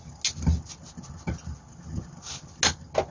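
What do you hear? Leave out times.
Scattered sharp clicks and taps from salt and pepper containers being handled while raw sliced chicken is seasoned.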